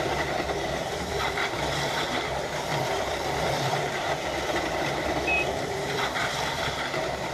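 Several Auto World Johnny Lightning Thunderjet 500 HO-scale slot cars running laps on the track, a steady whir of their small electric motors and wheels in the slots, with a few light clicks.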